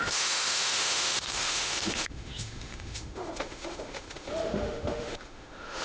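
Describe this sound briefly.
Wood-fired stove cooking sounds cut together: dry grass crackling as it catches fire.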